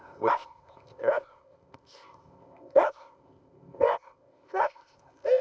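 A dog barking: five loud, short barks at uneven gaps, starting about half a second in, with another at the very end.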